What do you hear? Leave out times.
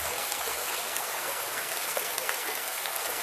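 Shallow stream running over a stony bed: a steady rush and babble of water.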